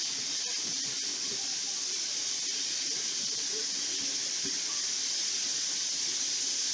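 Steady, loud hiss of air rushing past the open window of a moving heritage railway carriage.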